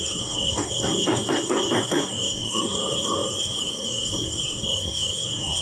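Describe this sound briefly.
Crickets trilling steadily in a high, even pulse.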